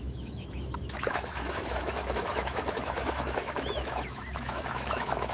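A mud-caked toy cement mixer truck being swished and rinsed by hand in shallow muddy water: continuous splashing and sloshing starting about half a second in.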